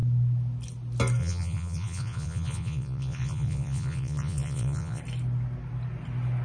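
Pickling brine poured from a saucepan through a metal canning funnel into a glass jar of sliced red onions: a soft trickle and splash of liquid, with a light clink about a second in. A steady low hum runs underneath.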